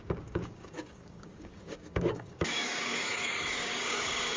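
A cloth rag wiping over a metal battery tray, with a few light knocks. About two and a half seconds in, an electric air blower starts and blows steadily, a loud hiss with a thin high whine.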